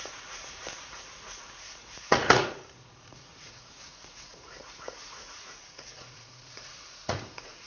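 Chopped onion, garlic, ginger and capsicum sizzling in hot oil in a wok over a high flame as a wooden spatula stirs them. The spatula knocks and scrapes against the pan, loudest just under two and a half seconds in and again near the end.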